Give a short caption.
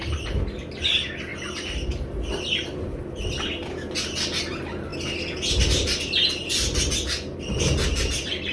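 Budgerigars chirping and chattering in quick, busy high twitters.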